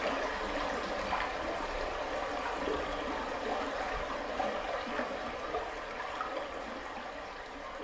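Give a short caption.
Two Medicine River running shallow over rocks: a steady rush of flowing water, with a low rumble underneath.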